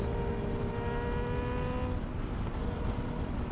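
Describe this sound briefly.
Motorcycle engine running while riding, over a steady rush of wind and road noise.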